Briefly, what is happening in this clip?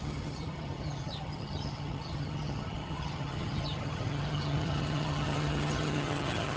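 Road traffic.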